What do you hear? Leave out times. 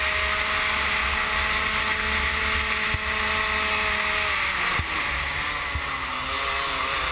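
Rotax Max 125cc single-cylinder two-stroke kart engine at racing speed, heard from the kart itself.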